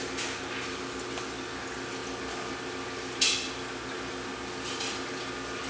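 Steady hum of a laundry machine running, with a few short hissing swishes, the loudest about three seconds in, and a brief click near the end.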